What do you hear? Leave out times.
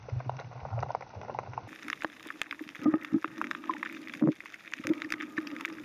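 Underwater sound through a submerged action camera: a muffled wash of water crowded with a continuous crackle of small clicks, and a few louder thumps.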